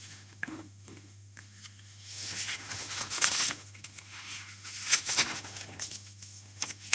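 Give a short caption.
Pages of an old paper instruction booklet being turned and handled: dry paper rustling and crinkling in five or so separate bursts.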